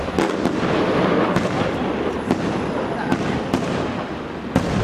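Aerial firework shells bursting in quick succession: sharp bangs about every half second to second over a continuous dense crackle.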